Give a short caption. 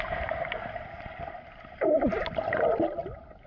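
A swimmer plunging into a pool, recorded underwater by a GoPro in its waterproof housing.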